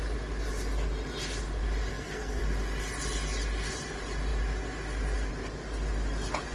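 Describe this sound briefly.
Steam locomotive letting off steam, hissing in short bursts over a steady low rumble.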